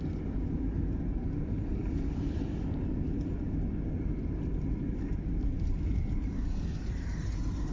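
Steady low rumble of a car driving along the road, heard from inside the cabin: engine and tyre noise with no change in pace.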